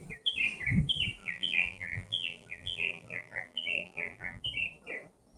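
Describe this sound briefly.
A small bird chirping fast.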